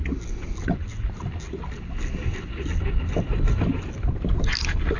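Low rumble of wind and small waves lapping against a fishing boat's hull, with faint scattered knocks and a brief hiss near the end.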